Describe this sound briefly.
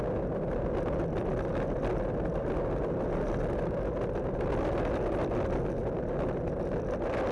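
Loud, steady rush of wind buffeting the microphone of a camera moving along at cycling speed, with a constant low drone underneath and no pauses.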